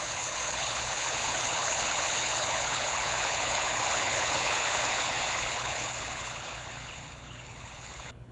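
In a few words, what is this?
roasting pan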